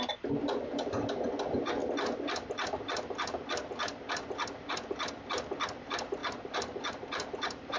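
Janome MC9450 computerized sewing machine sewing a dense satin stitch, a narrow zigzag at a very short stitch length, at a slow steady speed. A motor hum runs under a regular click about four times a second, and the machine stops just before the end.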